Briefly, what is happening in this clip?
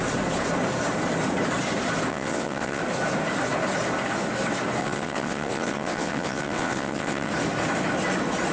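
Steam crane locomotive 1064 working under steam: a steady hiss of steam over a fast, even clatter from its engine and running gear, continuous and unbroken.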